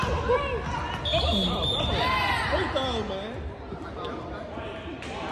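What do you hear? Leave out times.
A basketball bouncing on a hardwood gym floor during a young children's game, with voices calling out and echoing in the large gym.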